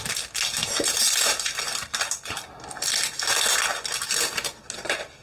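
Foil wrapper of a Pokémon booster pack crinkling as it is torn open and the cards are pulled out, in irregular rustles with two louder bursts.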